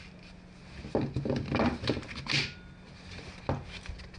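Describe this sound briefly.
Makita 18V lithium-ion battery pack slid onto a plastic battery mount on a hammer drill: plastic scraping and knocks.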